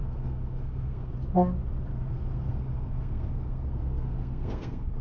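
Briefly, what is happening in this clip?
Truck engine running at a steady cruise with road and tyre noise, heard from inside the cab, a steady low drone with a few short clicks scattered through it.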